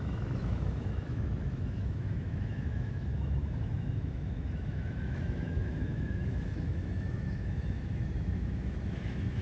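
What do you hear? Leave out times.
Small remote-control helicopter (C186 Pro) flying, its motor and rotor giving a thin whine that shifts slightly in pitch with the throttle. Wind rumbles heavily on the microphone throughout.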